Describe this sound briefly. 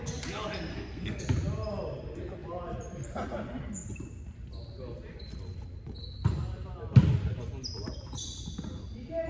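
Indoor volleyball play in a large, echoing gym: a volleyball being struck and bouncing on the hardwood floor with sharp, irregular impacts, short high sneaker squeaks, and indistinct players' voices calling and chatting.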